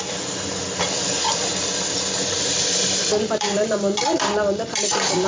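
Chicken pieces and ground masala sizzling in hot oil in a pressure-cooker pot, stirred with a steel ladle that scrapes and clinks against the pot several times, mostly in the second half.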